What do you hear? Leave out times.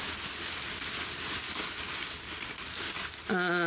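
Shopping bag being rummaged through.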